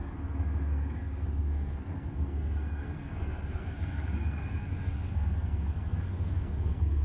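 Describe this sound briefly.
Diesel locomotives approaching under power: a deep, steady engine drone growing gradually louder, with a faint steady whine above it.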